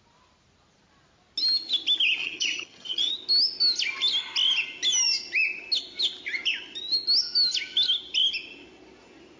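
Oriental magpie-robin singing: a rapid, varied string of loud whistles, trills and quick pitch glides that starts suddenly about one and a half seconds in and stops near the end.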